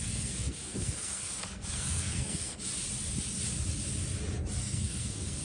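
Cloth rubbing back and forth over a hard countertop, a continuous scrubbing wipe.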